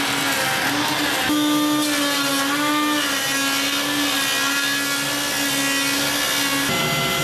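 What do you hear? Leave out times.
Power tools cutting oak moulding. First a router on a router table runs, its motor whine dipping and wavering in pitch as the wood loads the bit.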